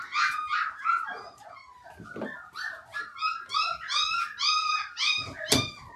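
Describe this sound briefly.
A litter of four-week-old German Shorthaired Pointer puppies whining and yelping, many short high-pitched cries overlapping.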